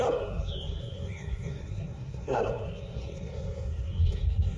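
Birds chirping in short, falling calls, with two brief louder cries about a quarter second and two and a half seconds in. Low wind rumble on the microphone, stronger near the end.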